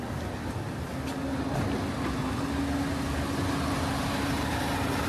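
City street traffic with a motor vehicle running close by, a steady hum that grows a little louder about one and a half seconds in, and one sharp click around the same moment.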